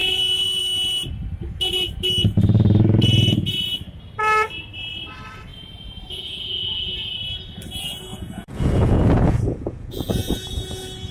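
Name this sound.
car horn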